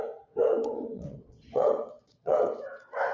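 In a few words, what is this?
dog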